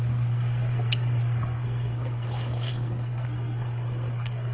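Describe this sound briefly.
Steady low hum.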